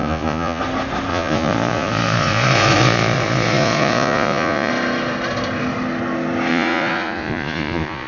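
Race cars passing at speed, engines at a steady high note. They are loudest about two seconds in, then fade, swelling again briefly near the end.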